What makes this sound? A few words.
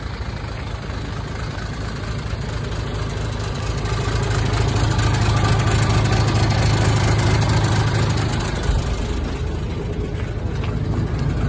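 diesel engine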